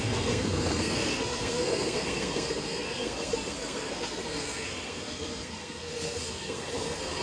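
Norfolk Southern freight cars rolling steadily past on steel wheels, a continuous loud rumble with a faint high wheel squeal over it.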